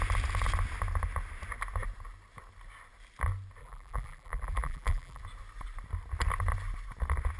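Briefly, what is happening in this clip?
Skis sliding and scraping down a snowy chute, with wind rumbling on the body-mounted camera's microphone.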